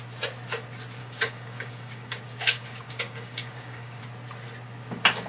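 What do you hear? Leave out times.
Wet filter pads and plastic cartridge frames of a hang-on-back aquarium filter being handled and fitted back together: scattered clicks and knocks of plastic, with water dripping and splashing into a sink. A steady low hum runs underneath.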